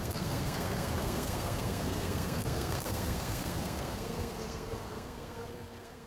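Steady buzzing of flying insects over a low rumble, with a sharp click about two and a half seconds in; the sound cuts off abruptly at the end.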